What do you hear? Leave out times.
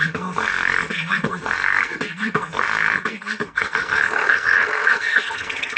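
A beatboxer making vocal percussion mixed with pitched vocal tones.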